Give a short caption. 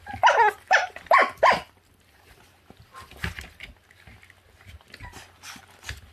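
Two 26-day-old puppies yelping and whining as they tussle, with many short high calls and a couple of longer drawn-out whines.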